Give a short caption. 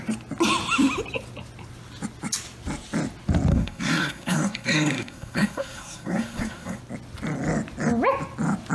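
Samoyed puppy play-growling and yapping in many short, quick bursts while it tussles.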